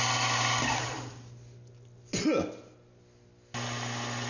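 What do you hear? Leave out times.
Milling machine spindle running with a face-milling cutter.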